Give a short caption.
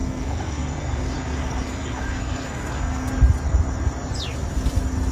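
Garden ambience: birds giving short, falling chirps and a thin, steady high insect drone, over low thumps and rustling from handling the vines while bitter melons are picked.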